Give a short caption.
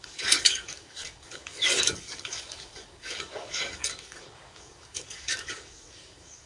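Scattered light rustling, scraping and clicking as the stiff lead wires and copper windings of a pool pump motor's stator are handled with pliers, with one sharper click late on.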